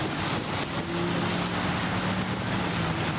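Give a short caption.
Steady road traffic noise with wind on the microphone.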